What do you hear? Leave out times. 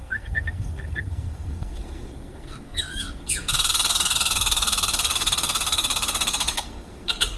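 American red squirrel calling: a few short chirps.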